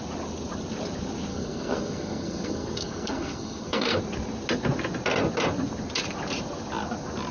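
Handling noise while a small catfish is unhooked on a boat: a cluster of sharp knocks and clatters about three and a half to five and a half seconds in, over a steady background hiss.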